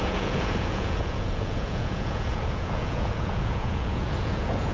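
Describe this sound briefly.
Steady rush of wind and road noise on the microphone of a moving motorcycle, with a deep rumble throughout. Several times, passing vehicles swell up and fade away.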